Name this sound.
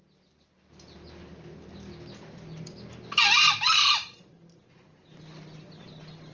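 junglefowl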